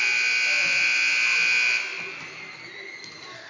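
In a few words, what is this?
buzzer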